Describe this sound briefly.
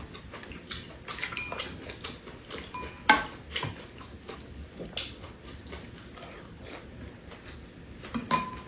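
Eating sounds: scattered light clicks and taps of wooden spoons and chopsticks against ceramic bowls and a metal pan.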